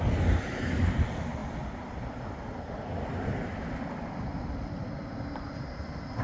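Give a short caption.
Bombardier Flexity 2 tram running past on street track.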